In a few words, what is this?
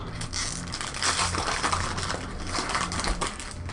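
foil wrapper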